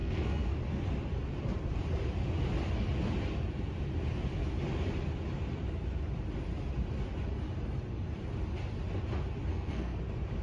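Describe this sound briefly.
Inside a New York City subway car on the A train, running along the track.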